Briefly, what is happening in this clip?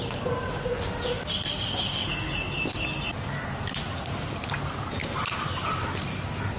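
Scattered light clicks and taps of dried kudampuli pieces being broken by hand and dropped into a bowl.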